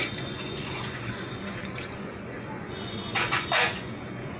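Hot water being poured from a steel pot into a plastic water bottle. A short, sharp noise comes about three and a half seconds in, the loudest moment.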